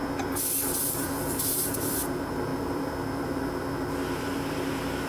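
Two short hisses of compressed air escaping at a tire valve stem as an LED AirGuard pressure-alert cap is threaded onto it, the valve letting air out until the cap seats.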